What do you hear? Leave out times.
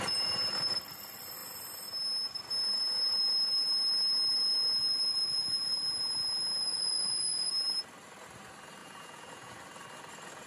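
Metal lathe boring out the inside of a spinning metal part.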